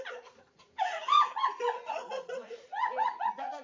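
People laughing, with a few words mixed in, in two spells broken by a short pause about half a second in.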